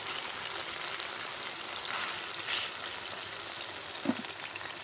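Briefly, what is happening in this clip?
Chapli kababs frying in shallow oil on a large flat iron griddle over a wood fire, sizzling steadily.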